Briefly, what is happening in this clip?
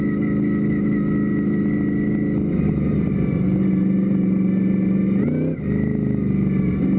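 Vintage modified race car's engine heard from inside the cockpit, running hard at speed.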